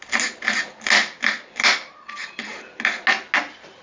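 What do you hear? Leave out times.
Kitchen knife chopping peppers and onion on a wooden cutting board.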